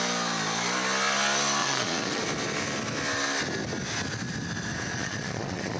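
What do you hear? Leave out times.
A low steady hum.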